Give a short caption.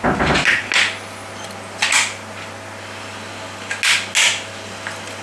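Light, irregular clicks and taps of metal tweezers and small phone parts as a smartphone's dual rear camera module is unclipped and lifted off its motherboard.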